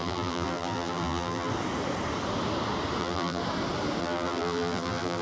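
Steady rushing of a low, wide waterfall pouring over rock ledges.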